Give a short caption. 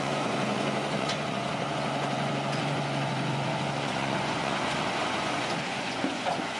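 Heavy truck diesel engines running.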